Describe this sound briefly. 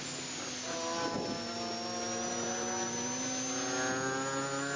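Inside the cabin of a 2006 Mini Cooper S JCW race car, its supercharged four-cylinder engine rises and falls in pitch through the corners.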